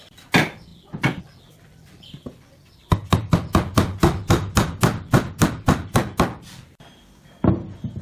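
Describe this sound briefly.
Pneumatic nail gun firing into pine.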